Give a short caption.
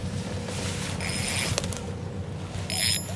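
Footsteps and rustling through tall grass and weeds.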